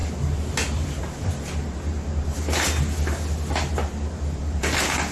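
Flour shaken out of a paper flour bag into a bowl on a kitchen scale, the bag rustling and the flour hissing in several short bursts, the longest near the end, over a steady low hum.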